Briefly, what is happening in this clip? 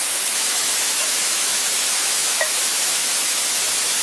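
Waterfall's rushing water, a steady even hiss that does not change.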